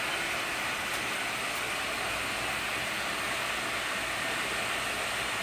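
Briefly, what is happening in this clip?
Steady, even running noise of fiber cement board production line machinery, a constant mechanical din with a low rumble underneath.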